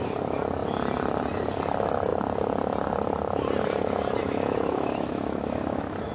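The twin radial engines of a B-25D Mitchell bomber droning as it approaches, a fast pulsing sound that swells about one and a half seconds in.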